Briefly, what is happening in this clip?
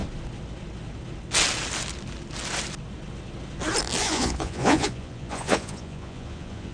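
Zipper on a children's backpack being pulled in several short strokes, with a few light knocks and rustles around it.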